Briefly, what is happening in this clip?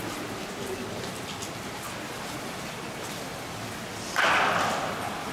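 Wooden bats cracking against pitching-machine balls in an indoor batting cage, with hall reverberation.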